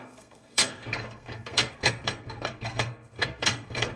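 Rapid metallic knocking and clanking, about four strikes a second starting about a second in, as the latch of a wood-fired boiler's firebox door is worked open; a steady low hum runs underneath.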